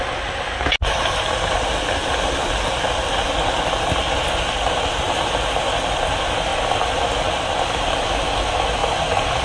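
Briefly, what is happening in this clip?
Steady sizzling hiss of a cottage pie cooking in a Trangia pot over its spirit burner, turned down with the simmer ring.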